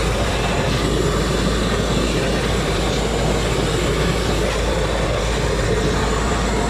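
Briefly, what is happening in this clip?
Abrasive grit-blasting nozzle blasting a steel truck frame at close range: a loud, steady hiss of compressed air and grit stripping rust and paint back to bare metal.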